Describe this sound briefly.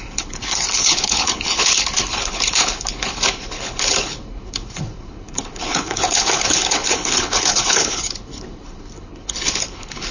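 Baking parchment paper crinkling and rustling as its edges are cut with scissors and folded down, in several spells with short pauses between.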